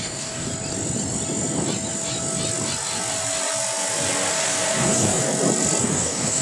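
Align T-Rex 450 electric RC helicopter in flight: a steady high-pitched whine over the buzz of its rotors, growing steadily louder as it comes in closer.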